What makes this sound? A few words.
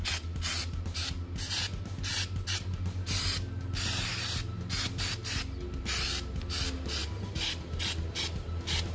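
spray can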